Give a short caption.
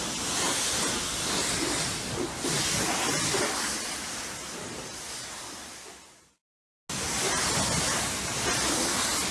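High-pressure water spray hissing from a pressure-washer wand as it washes a car.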